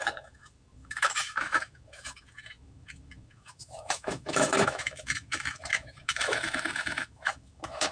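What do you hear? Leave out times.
Scattered clicks, taps and short scrapes of small parts and tools being handled on a thin aluminium sheet: transformers shifted about and a steel combination square and marker set against the metal.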